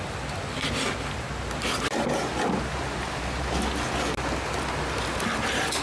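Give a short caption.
A Chinese cleaver slicing raw lamb on a wooden cutting board, the blade knocking on the board in irregular taps, with some scraping of the meat and board in between.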